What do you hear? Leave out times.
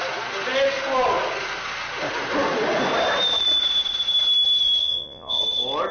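Toy steam engine charged with liquid nitrogen, its boiler hissing as the boiling nitrogen vents.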